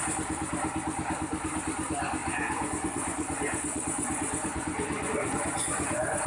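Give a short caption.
A small engine idling steadily with a fast, even pulse, under faint voices of people nearby.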